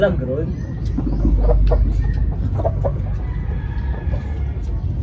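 Chickens clucking, with a few short clucks.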